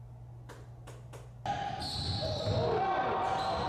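A few soft knocks, then an indoor basketball game starts abruptly about one and a half seconds in: ball bouncing on a hardwood court and echoing voices in a large gym.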